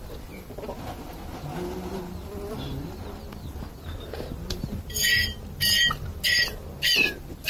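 Milk squirting from a buffalo's teat into a small steel pot during hand milking: about six short hissing squirts, roughly one every half-second, starting about four and a half seconds in, each carrying the same ringing tones of the metal pot.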